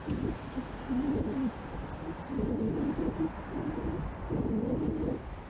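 A man's low, wordless vocalising close to the microphone, in several short wavering phrases, over a steady hiss of wind and road noise from riding.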